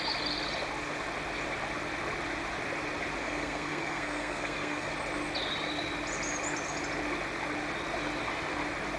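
Steady rushing of running water, like a small stream, over a faint low hum. A few brief high chirps come through right at the start, about five and a half seconds in, and near the end.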